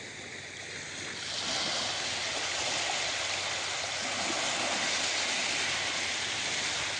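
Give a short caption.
Small waves lapping and washing up the shore.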